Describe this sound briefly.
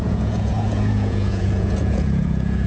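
Steady low engine rumble of motorbikes and other traffic on the street, with a few light clicks.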